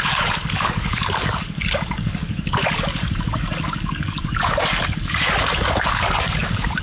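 Hands splashing and sloshing through shallow muddy water while feeling for fish. The swishes come irregularly, with a busier stretch about five seconds in, over a steady low rumble.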